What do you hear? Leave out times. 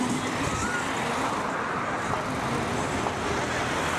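Busy street traffic: a steady, loud wash of motorcycle and car noise, with people's voices in the background.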